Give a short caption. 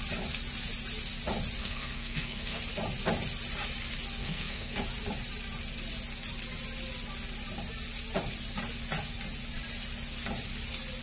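Sliced onion sizzling steadily in hot oil in a non-stick frying pan as it softens and browns, with a spatula scraping and tapping the pan now and then.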